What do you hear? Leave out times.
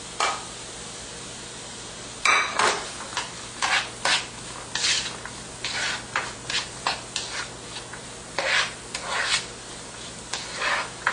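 Wooden spoon stirring diced onions, celery and garlic in butter in a nonstick pan.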